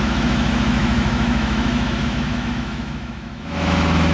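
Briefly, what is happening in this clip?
An engine running steadily with a deep hum.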